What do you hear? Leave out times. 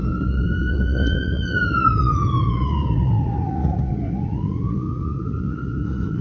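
Emergency vehicle siren in a slow wail.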